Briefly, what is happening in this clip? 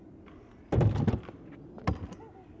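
Skateboard wheels rolling on concrete.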